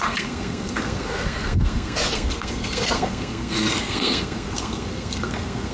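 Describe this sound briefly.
Chewing and wet mouth sounds of a person eating tteokbokki and gimbap.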